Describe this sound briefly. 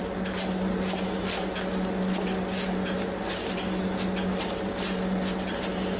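Old Bay seasoning shaken from its metal can onto raw steaks.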